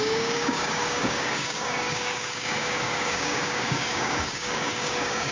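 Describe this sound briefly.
A few handling knocks.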